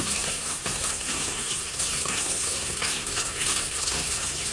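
Cooked dal being churned in an aluminium pot with a wooden dal churner twirled back and forth between the palms: a steady wet sloshing and squelching.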